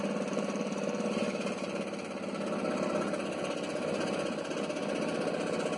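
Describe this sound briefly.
Scroll saw running steadily with a fast, even rattle from its blade moving up and down while it cuts a thin white sheet.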